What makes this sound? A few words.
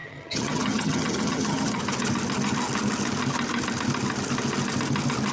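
cycloidal reducer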